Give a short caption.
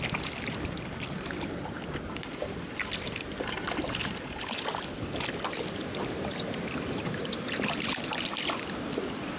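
Water slapping and lapping against the hull of a small boat, with wind on the microphone and scattered short knocks and splashy ticks.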